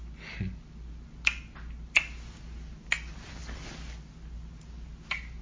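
Kisses on a cheek: a handful of short, sharp lip smacks spread out, over a faint low hum.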